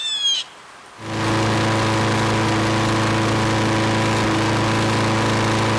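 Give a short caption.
Briggs & Stratton 6.75 hp single-cylinder lawn mower engine running steadily at high speed, about 3300 RPM.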